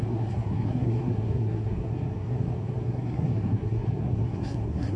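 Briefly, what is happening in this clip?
Transit bus with a Cummins ISL9 diesel engine and ZF Ecomat automatic transmission, heard from on board while underway.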